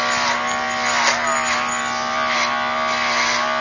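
Cordless pet clipper with a #10 blade running with a steady buzz as it clips the hair on an English Cocker puppy's cheek, its pitch dipping slightly twice.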